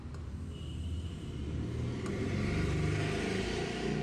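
A low rumble that builds to a peak about three seconds in, then eases off slightly.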